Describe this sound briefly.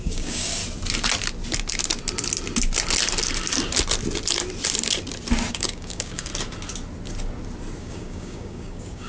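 A stack of Bowman baseball cards being thumbed through by hand: quick papery slides and flicks as each card is pulled off the stack.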